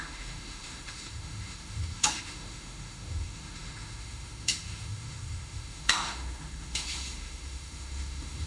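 Metal ladle stirring vegetables in a metal wok, clinking sharply against the pan about four times, over a faint sizzling simmer.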